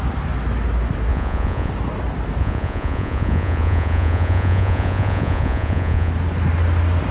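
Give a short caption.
A V-22 Osprey tiltrotor passing overhead.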